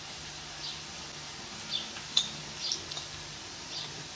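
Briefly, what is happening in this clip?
Scattered knocks and handling sounds.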